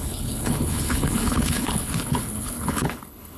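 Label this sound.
vehicle engine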